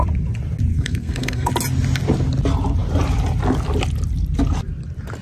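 Wooden spoon stirring a thick chicken curry in an aluminium pot, wet squelching with scattered knocks and scrapes against the metal. Just before the end the curry is spooned onto a steel plate with a sharp clink.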